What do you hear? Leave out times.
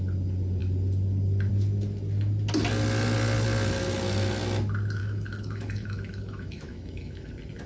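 Breville BES820XL espresso machine's 15-bar pump buzzing while an espresso shot is pulled.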